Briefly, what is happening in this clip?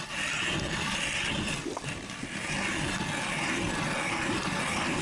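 Hand ice auger drilling into ice.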